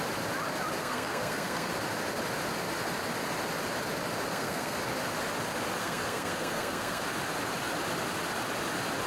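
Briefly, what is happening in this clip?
Waterfall pouring down a steep rock face: a steady, unbroken rush of falling water.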